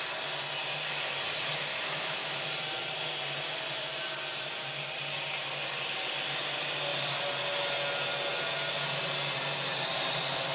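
Steady, continuous machine noise: a motor-driven machine running with an airy hiss over a low hum.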